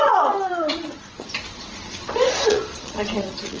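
Women's voices without clear words: a falling, laugh-like exclamation in the first second, then a few brief quiet murmurs and chuckles, with laughter starting at the very end.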